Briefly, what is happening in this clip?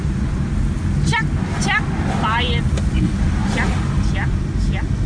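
Steady low rumble of a car's engine and tyres heard from inside the cabin while driving, with a few brief snatches of voices.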